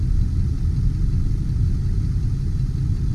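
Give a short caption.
Ford 7.3L Power Stroke V8 turbo diesel idling with a steady low rumble.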